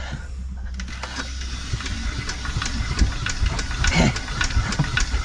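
Bukh DV20 two-cylinder marine diesel being turned over by hand with its starting handle, giving a regular knocking about three times a second, without catching.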